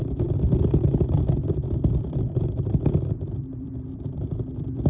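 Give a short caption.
Motorcycle engine running under load, pulling through deep sand, with wind buffeting the microphone.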